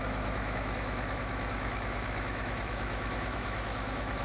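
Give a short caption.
Fiat 640 tractor's diesel engine running steadily, driving a wheat thresher, with the thresher's machinery running alongside.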